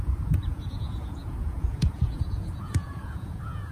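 A soccer ball kicked back and forth in a passing drill: three sharp thuds, about half a second in, at two seconds and at three seconds. Birds call faintly in the background.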